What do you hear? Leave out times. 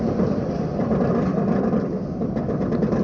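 Steel roller coaster train climbing its chain lift hill: a steady mechanical clatter from the lift chain and the train on the track.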